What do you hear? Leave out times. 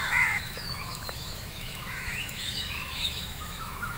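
Outdoor birdsong: many birds chirping and calling throughout.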